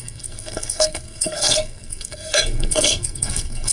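A metal spoon stirring puffed rice into hot jaggery syrup on a plate: soft rustling and scraping, with a few sharp clinks of the spoon against the plate, more of them in the second half.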